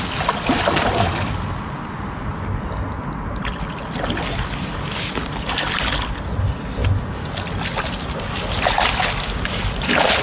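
Water sloshing and splashing in the shallows at a river's edge, in three bursts of a second or two, over a low steady rumble.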